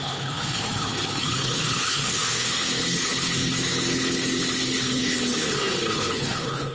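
Electric hand drill driving a twist bit into a square steel tube. The motor speeds up with a rising whine about a second in and runs steadily. It winds down with a falling pitch about six seconds in, then starts again near the end.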